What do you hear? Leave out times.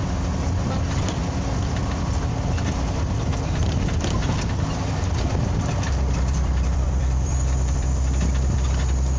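Scania OmniLink CL94UB city bus heard from inside the passenger cabin while driving: steady engine drone and road noise.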